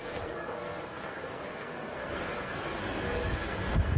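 Diesel car engine running on hemp biodiesel, idling and growing louder over the last couple of seconds. A click just after the start and two loud low thumps about three and a half seconds in.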